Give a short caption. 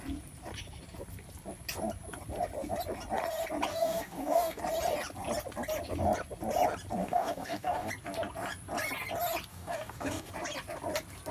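Pigs grunting in a farrowing pen: a sow giving birth and her newborn piglets, in recurring stretches of mid-pitched calls over many short clicks and scuffs.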